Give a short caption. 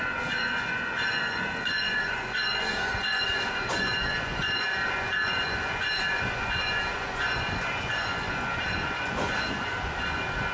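Railroad crossing warning bell ringing in a rapid, steady pattern while a train passes through the crossing.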